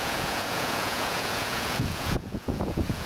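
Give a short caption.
Heavy summer-storm rain falling steadily on garden foliage.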